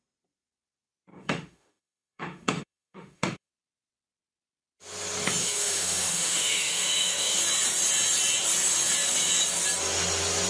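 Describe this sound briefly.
A drill press bores holes in plywood with a Forstner bit, its motor tone dropping as the bit bites in and rising again as it clears. After a stretch of short knocks and silences, a table saw runs steadily, ripping through a plywood strip.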